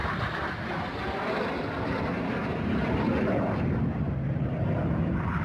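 Jet engine noise from aerobatic display jets flying past: a steady, loud rushing sound with small swells.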